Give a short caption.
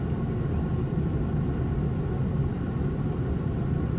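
Steady cabin noise of an Airbus A330-300 in flight on approach: a low, even rumble of engines and airflow with a faint higher hum, heard from inside the cabin beside the wing.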